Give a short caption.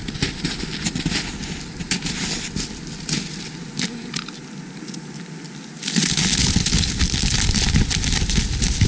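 Footsteps crunching through snow and dry brush.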